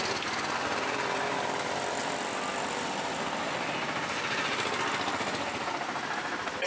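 Steady background noise of a roadside food stall, with a couple of light clicks early on and a short, loud clatter near the end.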